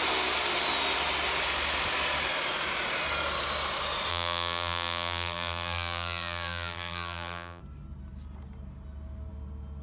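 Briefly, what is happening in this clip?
Two Ridgid 14-inch abrasive chop saws run one after the other with no cut.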